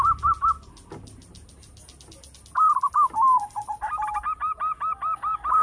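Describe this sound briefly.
Zebra doves (perkutut) cooing in long phrases of rapid, evenly repeated soft notes, one voice higher and one lower, often overlapping.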